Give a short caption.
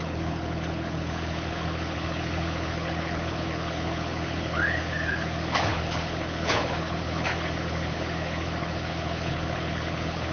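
Engine of a truck-mounted forklift idling steadily.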